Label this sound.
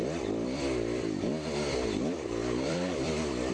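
dirt bike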